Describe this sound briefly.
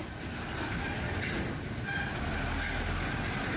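Heavy diesel trucks, a Fuso FN series dump truck among them, passing over a railway level crossing.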